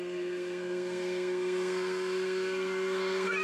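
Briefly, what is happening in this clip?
Speedboat engine running at speed as the boat passes.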